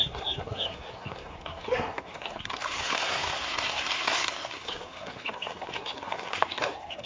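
A group of ducklings peeping: many short, high peeps that fall in pitch, with sharp ticks of bills pecking on a plastic basin. From about two and a half to four and a half seconds in, a rushing, rattling hiss as feed grains are scattered into the basin.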